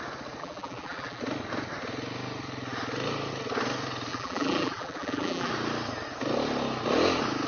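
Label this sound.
dirt bike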